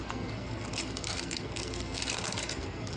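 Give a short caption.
Foil wrapper of a basketball trading-card pack crinkling and tearing as it is pulled open by hand, a scattered run of small sharp crackles.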